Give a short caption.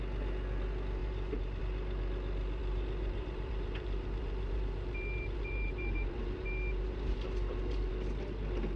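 DAF eight-wheel grab lorry's diesel engine running steadily while it powers the crane and grab loading soil.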